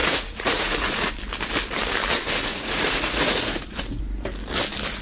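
Clear plastic film bag being pulled open and torn by hand, crinkling and crackling densely, then thinning out about four seconds in.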